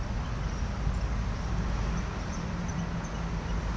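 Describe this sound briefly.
Steady rumble of traffic on the flyover overhead.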